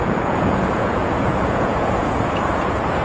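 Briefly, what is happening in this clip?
Steady rumble of road traffic with no distinct events.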